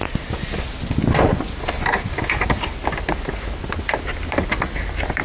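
Irregular light clicks and taps of a Big Mouth Billy Bass singing-fish toy being handled, its plastic case and mode switch fiddled with to set it to sensor mode.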